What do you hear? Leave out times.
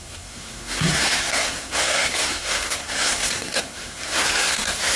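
Tiny foam beads and sprinkles spilling from a squeezed bag into a glass bowl.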